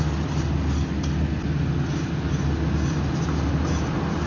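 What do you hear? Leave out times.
A steady low hum, with light scraping and rattling as a silicone spatula stirs dal, peppercorns and dry ginger in a stainless steel pan.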